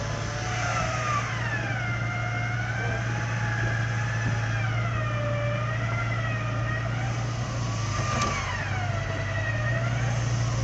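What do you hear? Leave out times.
Jeep Cherokee XJ's engine working at low speed over a rocky off-road climb, its revs rising and falling again and again over a steady low drone, with two sharp knocks along the way.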